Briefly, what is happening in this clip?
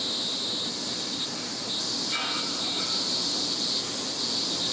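TIG welding arc from a Withus MP-200S multi-process welder in argon mode, a steady hiss with a strong high buzz.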